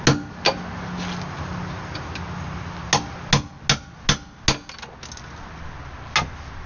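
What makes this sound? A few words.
angle grinder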